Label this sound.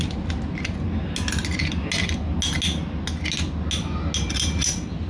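spoon stirring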